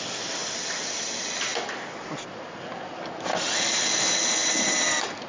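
Handheld electric power screwdriver driving screws. Its motor runs with a steady whine for about two seconds and stops with a sharp click, then runs again, louder, for about a second and a half and stops with another click.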